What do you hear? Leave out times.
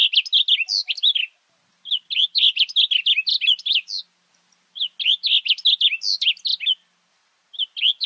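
Male blue grosbeak singing.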